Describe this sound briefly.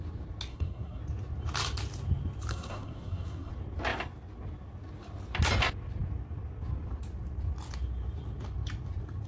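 Scattered sharp knocks and clicks, a dozen or so.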